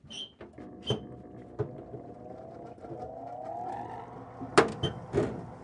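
Sheet-metal furnace door panel being handled: a series of metallic clanks and knocks, some ringing briefly, with the loudest near the end. A steady hum runs underneath, with a faint rising whine about two and a half seconds in that levels off.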